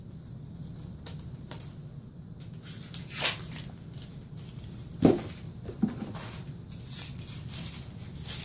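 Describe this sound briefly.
Tissue paper and foam packing peanuts rustling and crinkling in a cardboard box as hands rummage through them, in irregular bursts with a few light knocks.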